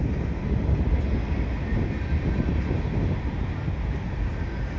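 Freight cars of a passing mixed freight train, autoracks and tank cars, rolling by on steel wheels: a steady rumble of wheels on rail with no distinct clicks.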